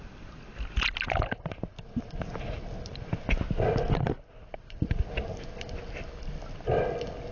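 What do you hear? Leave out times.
Water splashing around an action camera as it is dunked under the surface.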